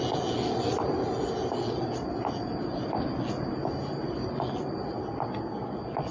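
Water dripping: nine short plinks, about one every three-quarters of a second, over a steady low hiss and a faint high steady tone.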